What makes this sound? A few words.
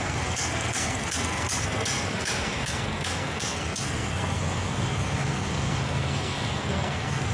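car engine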